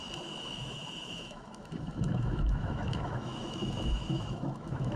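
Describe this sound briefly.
Scuba diver's regulator breathing heard underwater.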